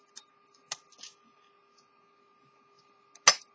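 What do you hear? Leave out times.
Irregular sharp clicks and taps from a gold pocket watch and its case being handled, about eight in all.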